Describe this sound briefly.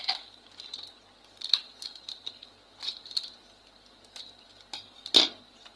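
Plastic and foil packaging crinkling and rustling as it is handled and opened by hand, with scattered light clicks.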